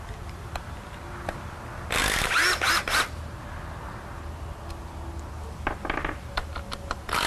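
Pistol-grip power tool running in two short bursts, about two seconds in and again near the end, backing out the bolts of the input shaft collar on an NV4500 five-speed transmission. A few light metallic clicks come between the bursts.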